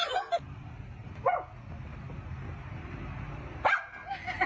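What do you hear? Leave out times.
Barking.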